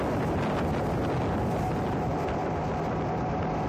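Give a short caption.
Motorboat running across open water with a steady engine hum.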